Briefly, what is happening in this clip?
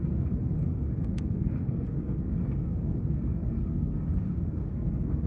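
Steady airliner cabin noise: a low, even rumble of jet engines and rushing air heard from inside the cabin.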